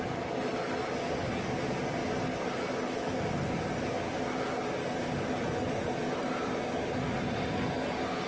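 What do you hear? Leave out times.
Vapor Honing Technologies Weekend Warrior vapor honing cabinet blasting: compressed air driving a water-and-abrasive slurry through the blast gun, a steady loud rushing hiss with a steady hum beneath it.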